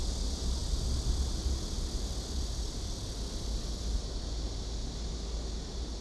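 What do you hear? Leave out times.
Steady low rumble of road traffic and wind under a constant high-pitched hiss.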